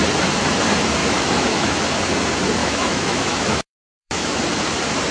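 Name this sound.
hiss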